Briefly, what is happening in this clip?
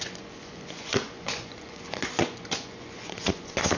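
Tarot cards being shuffled by hand and dealt onto a wooden table: faint, irregular soft clicks and slaps of card on card.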